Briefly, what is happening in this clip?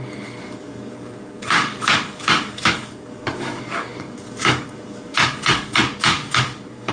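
Kitchen knife chopping apple on a plastic cutting board: sharp knocks of the blade hitting the board, some single and some in quick runs of four to six strokes.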